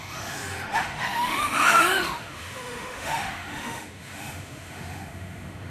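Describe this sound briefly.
Racing quadcopter's brushless motors (2205 KV2300) with four-blade 5040 propellers whining in flight.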